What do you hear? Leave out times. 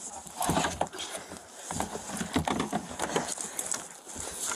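Plastic kayak hull scraping and crunching across thin ice, with many sharp knocks as screwdrivers are jabbed into the ice to pull the kayak along.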